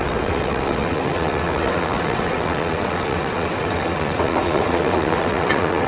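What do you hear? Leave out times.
Grindex Matador-H submersible drainage pump running while pumping water out of a muddy pit.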